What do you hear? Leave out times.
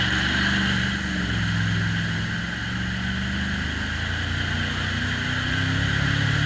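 Jeep Wrangler's engine revving with its wheels spinning in deep mud.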